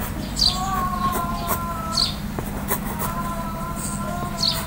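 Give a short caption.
Pencil strokes scratching faintly on paper while a bird chirps in the background.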